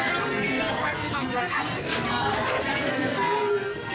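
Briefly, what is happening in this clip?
Restaurant chatter: voices talking throughout, none of it clear words.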